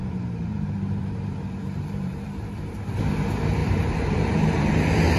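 Fire engine's diesel engine idling with a steady low rumble, growing louder from about three seconds in.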